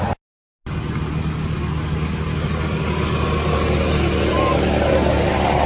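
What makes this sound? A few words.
vehicle engine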